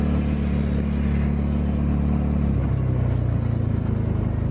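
Engine of an open side-by-side UTV running under way, a steady low note that changes pitch about three seconds in.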